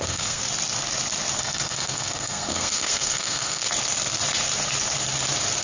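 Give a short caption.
Cubed potatoes dropped into hot oil in a stainless steel pot.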